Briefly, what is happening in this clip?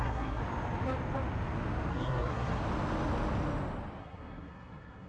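Wind rushing over the microphone of a camera on a moving bicycle.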